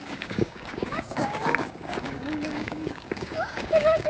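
Indistinct voices of people talking as they walk, with footsteps on a gravel path.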